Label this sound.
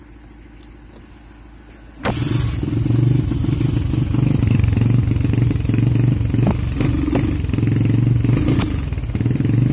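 motorcycle engine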